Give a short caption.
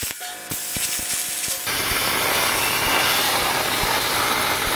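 Plasma cutter torch on an ArcDroid portable CNC cutting spiral cut-outs in a steel pulley: a loud, steady hiss of the arc and its air.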